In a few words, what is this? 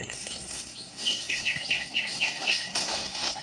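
bird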